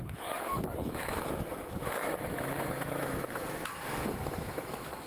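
Skateboard wheels rolling on concrete with a steady rumble, and one sharp clack about three and a half seconds in as the board is popped or lands.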